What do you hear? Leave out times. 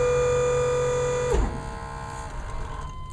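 The dump bed's electric-hydraulic pump on a 1993 Chevy C3500 dump truck, raising the bed.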